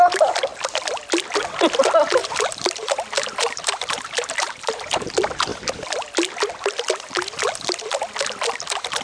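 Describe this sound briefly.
Water trickling and lapping in a rapid, even patter of small splashes, with faint voices now and then.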